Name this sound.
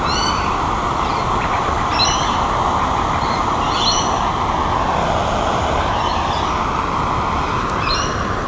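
bird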